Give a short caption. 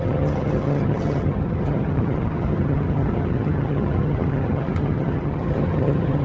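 Steady cabin noise of a CFM56-powered Airbus A320-214 in flight, heard from a window seat: an even rush of engine and airflow noise with a low drone and a thin steady hum running through it.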